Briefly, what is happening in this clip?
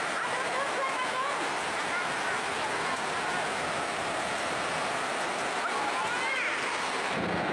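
Steady rush of fast-flowing floodwater across a road, with rain, and short shouts from the people in the water.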